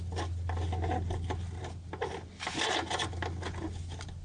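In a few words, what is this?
tailpipe expander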